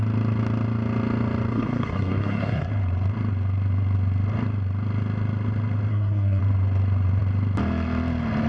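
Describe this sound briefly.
Yamaha WR250R dual-sport motorcycle's single-cylinder four-stroke engine running under way on a dirt road, its note falling and climbing several times as the throttle and speed change, over a steady rush of wind and road noise.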